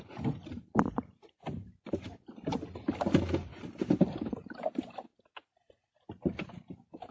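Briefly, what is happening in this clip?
Knocks, clicks and rubbing of hands and fishing line against a small boat as a handline is worked and a fish is handled.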